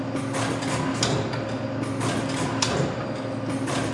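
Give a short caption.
TEL 183 automatic weaving loom for leather strips running: a steady hum with a continual train of short, sharp mechanical clacks as it cycles.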